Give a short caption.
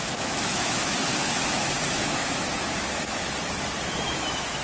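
Cars driving through deep flood water on a street, tyres pushing through it with a steady rushing splash.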